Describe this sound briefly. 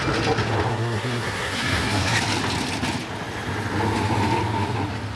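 TFS low-floor trams running along street track, steel wheels on rails, with a steady rumble.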